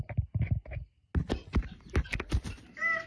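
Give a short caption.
Farm birds close to the phone.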